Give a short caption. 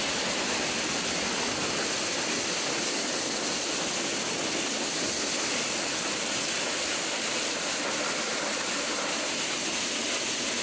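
John Deere 43 corn sheller running as it shells ears of popcorn, driven by a John Deere 720 tractor: a loud, steady mechanical noise that holds even throughout.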